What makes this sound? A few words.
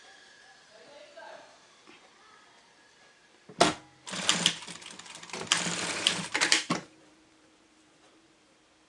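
sewing machine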